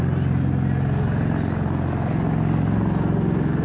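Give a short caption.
Marine Corps MV-22 Osprey tiltrotor flying low overhead in helicopter mode: its two large proprotors make a loud, steady, deep drone.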